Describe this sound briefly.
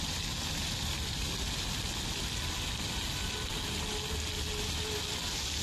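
Ornamental water fountain: jets of water spraying up and splashing down onto the pond surface in a steady, rain-like hiss.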